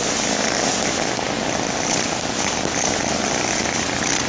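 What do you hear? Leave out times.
Kitten purring close to the microphone, a soft, steady purr.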